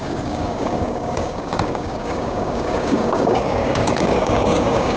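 Scattered knocks and clicks of footsteps and rope handling on a motor yacht's deck, over the low steady hum of the boat's engines idling in gear.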